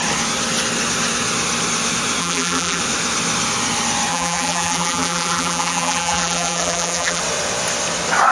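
A steady, even mechanical hum, like a running motor or fan. A short, wavering high whine sounds near the end.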